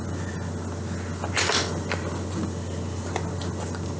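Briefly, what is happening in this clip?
Packaging being handled: a cardboard box and foil packets of a foot peel mask rustling and crinkling in the hands.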